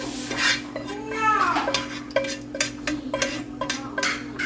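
A utensil stirring a thick mixture in a bowl, with repeated clinks and scrapes against the bowl.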